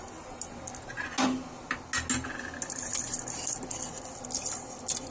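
A few sharp knocks of a kitchen utensil against a metal pressure cooker: one about one and a half seconds in, two close together just after two seconds, and a lighter one near the end.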